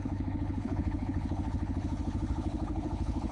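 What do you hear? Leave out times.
Engine-driven circular saw blade ripping acacia wood: a high cutting hiss over the engine's steady, even pulsing.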